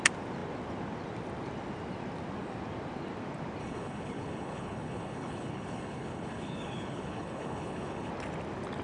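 Steady rush of water flowing at a dam, with one sharp click just after the start and a faint bird chirp about seven seconds in.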